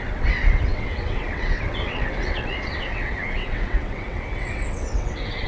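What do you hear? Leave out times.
Jackdaws calling faintly amid scattered small-bird chirps and calls, over a steady outdoor background.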